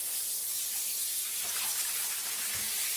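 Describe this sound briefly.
Handheld shower spraying water onto a small dog in a plastic washtub, a steady hiss of running water.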